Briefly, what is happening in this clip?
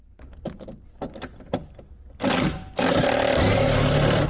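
Handheld power tool run in several short bursts.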